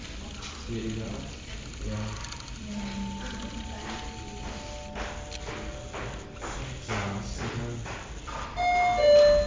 Beuth - Hochschule für Technik - Studienberatung
Germanys universities bureaucracy